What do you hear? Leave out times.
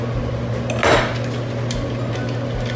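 Metal garlic press working and a chef's knife scraping pressed garlic off it over a stainless steel bowl: light scattered clicks and scrapes.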